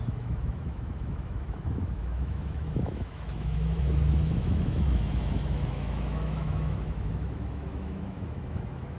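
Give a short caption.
Outdoor city ambience: wind buffeting the microphone over a steady rumble of traffic.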